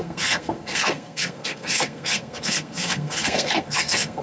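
Felt-tip marker writing on flip-chart paper: a run of short scratchy strokes, about three a second.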